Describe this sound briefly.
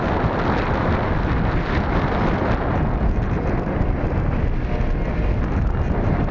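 Strong, steady wind rushing over the microphone of a camera mounted on a PZ Radian sailplane in flight.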